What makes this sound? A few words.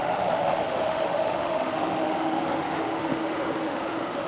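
jeep engine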